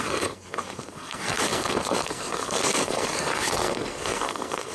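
Fabric carrying bag rustling and crinkling in irregular bursts as it is worked down over a folded camping cot.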